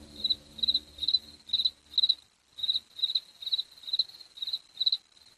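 Cricket chirping steadily, a short high trilled chirp about twice a second. Under it, low sustained background tones fade out in the first two seconds.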